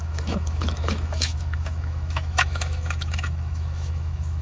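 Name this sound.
wiring handling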